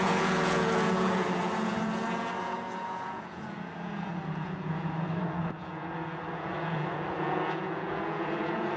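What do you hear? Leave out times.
A pack of tuner-class race cars racing around a short oval, their engines running together as one loud, unbroken sound.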